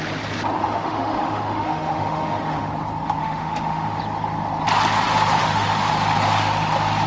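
Boat engine running steadily under way, with a rushing hiss over it that fades about half a second in and returns about four and a half seconds in.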